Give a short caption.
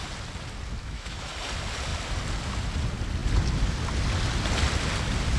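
Storm-force wind buffeting the microphone: a heavy, gusting low rumble over a rushing hiss, growing steadily louder as it fades in.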